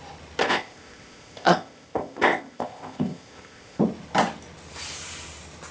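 Metal wrench clinking against nuts and bolts: about eight short sharp clicks as nuts are tightened to clamp a plywood plate onto a plastic cyclone cone, followed by a brief soft hiss near the end.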